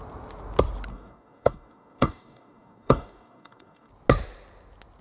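Hultafors axe driven into a length of dense oak on a chopping log: six separate chopping blows, roughly a second apart, the last two the hardest, as the split is worked open.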